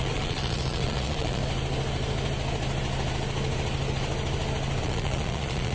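Motorboat engine running steadily with a low, even drone, heard from on board.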